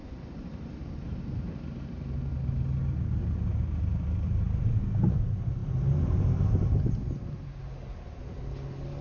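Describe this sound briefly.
Car engine and road noise heard from the moving car.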